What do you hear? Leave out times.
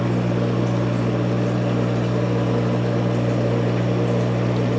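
Reef aquarium's pumps and sump running: a steady electrical hum with water flowing underneath it.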